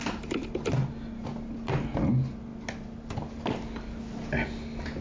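Acoustic guitar being handled and set in position: a scattering of short clicks and knocks, some with a dull thud from the guitar body, over a faint steady hum.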